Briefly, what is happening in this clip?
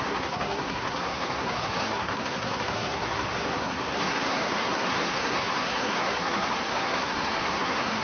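Motor-driven hay chopper running steadily as armfuls of hay are pushed into its hopper.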